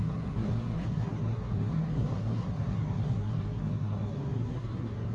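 Engine of a motorised wooden river boat running steadily under way, a low drone with the rush of water and wind over it; its note eases slightly about four seconds in.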